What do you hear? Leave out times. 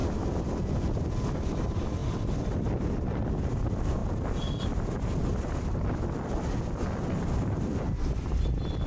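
Wind buffeting the microphone of a phone carried on a moving two-wheeler: a loud, steady rumble and hiss.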